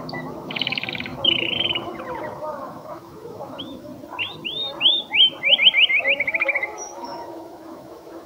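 Domestic canary singing: a few short high chirps, then fast buzzy trills, then a run of down-slurred notes that come quicker and drop in pitch, ending about seven seconds in.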